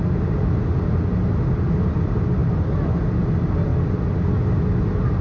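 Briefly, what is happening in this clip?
Steady in-flight cabin noise inside an Airbus A320: a loud, even rush of airflow and engine drone with a faint steady hum running through it.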